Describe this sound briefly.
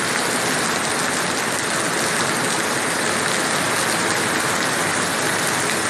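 Rain falling steadily, a constant even hiss.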